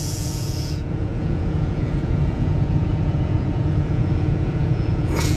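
Komatsu D155 bulldozer's diesel engine running, heard from inside the cab as a steady low rumble. A short hiss sounds in the first second.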